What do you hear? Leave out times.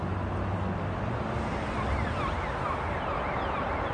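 Steady hum of road traffic.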